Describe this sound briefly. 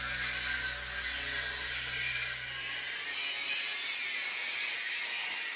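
Handheld Parkside angle grinder grinding down welds on a steel tube with a spinning disc, a steady high grinding noise.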